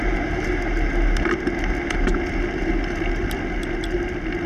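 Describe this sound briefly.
Bicycle rolling along a paved road: steady rush of wind buffeting the camera's microphone over the hum of the tyres.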